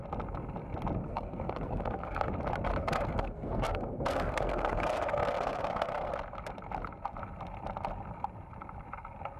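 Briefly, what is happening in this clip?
Mountain bike rolling along a dirt singletrack: a steady rush of tyre and wind noise, broken by frequent sharp clicks and rattles as the bike goes over bumps.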